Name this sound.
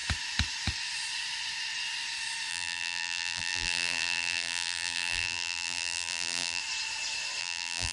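insects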